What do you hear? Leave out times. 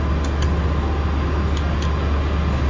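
Steady low hum and noise of an ATR 72-500 cockpit with systems powered, at an even level throughout. Light, sharp clicks come now and then, from the autopilot panel's pushbuttons being pressed.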